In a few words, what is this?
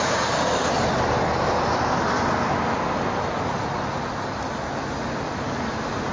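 train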